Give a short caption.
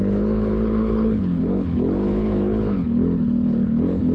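ATV engine running under load, its pitch rising and falling with the throttle.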